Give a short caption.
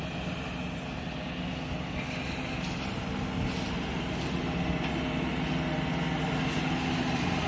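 Steady machinery drone from a horizontal hydraulic straw baler, its electric motor and hydraulic pump running, mixed with the diesel engine of the wheel loader feeding it straw.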